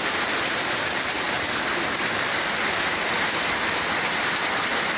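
Heavy rain pouring steadily onto a flooded lane, an even hiss with no breaks.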